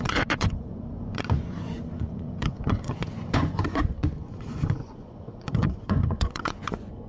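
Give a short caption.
Handling noise from the camera and its microphone being picked up and moved.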